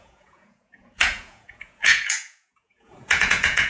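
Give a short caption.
Handheld HEMA embossing label maker being squeezed again and again: about ten bursts of sharp plastic clicks, each a quick run of several clicks, as letters are pressed into the tape.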